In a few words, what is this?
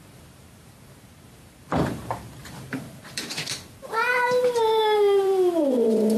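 cat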